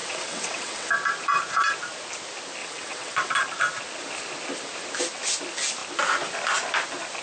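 Light clicks and clinks of a Leverpresso manual espresso maker's small metal filter basket and clear plastic parts being handled and fitted onto the stand: a cluster of short ringing clinks about a second in, a few more near the middle, and scattered clicks and scrapes near the end.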